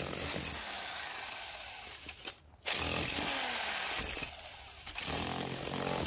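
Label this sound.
hammer drill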